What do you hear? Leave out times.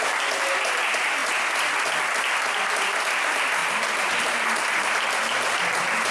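Audience applauding.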